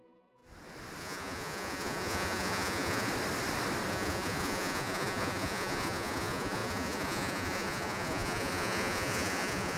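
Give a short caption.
Steady rush of wind and water on the deck of a moving boat, with wind buffeting the microphone.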